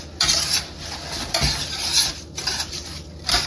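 Wire whisk stirring and scraping through a wet oat mixture in a metal baking pan, with several sharp clinks as the whisk strikes the pan.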